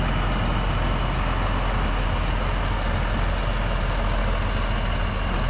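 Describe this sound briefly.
Semi truck's diesel engine running steadily at low revs while towing a long boat trailer.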